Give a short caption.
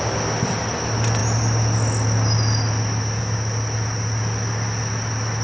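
Insects trilling in a steady high-pitched chorus, with a low steady hum that comes and goes underneath.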